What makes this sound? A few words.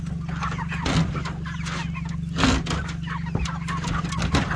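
chicken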